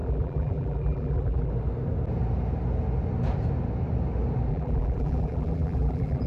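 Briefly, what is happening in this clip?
Steady running noise heard inside the carriage of a former JR East 253 series electric train (Nagano Electric Railway 2100 series), a low rumble with a faint steady hum as it rolls slowly past a station platform.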